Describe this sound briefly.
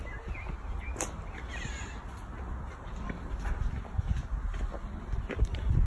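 Wind rumbling on a phone's microphone while walking over garden soil.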